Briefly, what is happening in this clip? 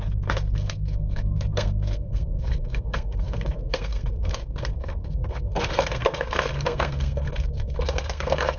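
Bonsai substrate being scraped and raked off a tree's root ball with a plastic root rake, the loose grains falling into a plastic tub below as rapid, irregular clicks and scratching.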